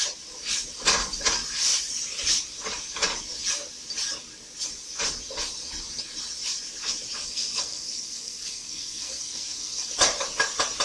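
Ground beef, onion and celery sizzling in a cast iron skillet while a slotted spatula scrapes and stirs through them in repeated strokes, roughly two a second. There are a few sharper knocks near the end.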